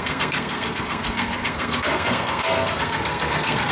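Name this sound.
roasting pan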